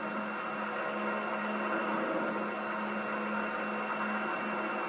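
Light aircraft engine droning steadily at a constant pitch in flight.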